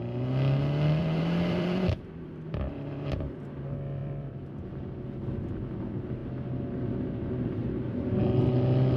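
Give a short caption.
Peugeot 308 GTi's 1.6 turbo petrol four-cylinder engine and exhaust under acceleration, its pitch rising, dropping away and climbing again several times.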